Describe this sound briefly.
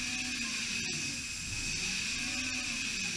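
DMG Mori DMU 65 monoBlock five-axis machining centre milling aluminium under flood coolant: a steady high-pitched cutting whine over coolant spray hiss.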